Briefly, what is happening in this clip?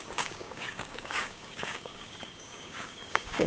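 Footsteps walking over dry leaf litter and forest ground.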